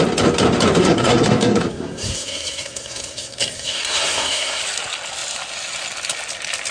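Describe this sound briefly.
Bacon and eggs frying in a cast-iron skillet on a Coleman camp stove, sizzling and crackling, with a spatula scraping and clinking in the pan.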